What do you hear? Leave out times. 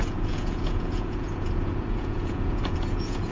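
Truck cab interior at highway cruising speed: a steady engine and road drone with a constant hum, and many small rattles and clicks from the cab.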